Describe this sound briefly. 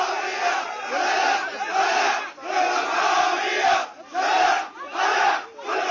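A large crowd of men shouting in protest.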